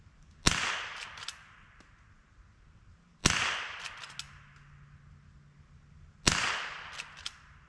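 Three rifle shots from a Henry H001 lever-action .22 LR firing CCI subsonic rounds, about three seconds apart. Each is a sharp crack with an echo trailing off for about a second, followed by a few smaller clicks.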